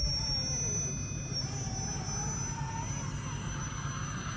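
High-pitched steady electric whine from a radio-controlled crawler truck's motor and drivetrain, fading out about two and a half seconds in, over a low rumbling noise.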